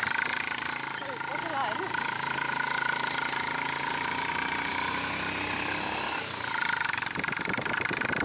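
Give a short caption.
Motorcycle engine running as the bike rides over a rough dirt track, its pitch drifting up and down with the throttle, over loud rumbling noise from wind and the bumpy road.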